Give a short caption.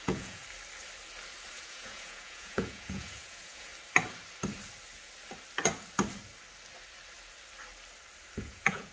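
Fermented silver fish (ginamos) and chopped vegetables sizzling in a frying pan while a spoon stirs them, knocking and scraping against the pan in irregular clicks.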